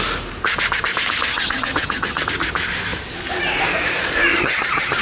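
A person calling a kitten with fast, repeated "pspsps" hissing, in two runs about a second apart.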